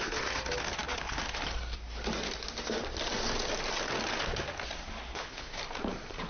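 Tissue wrapping paper rustling and crinkling as hands unfold it and pull a shoe out of a cardboard shoebox, a busy run of crackles and rustles with no let-up.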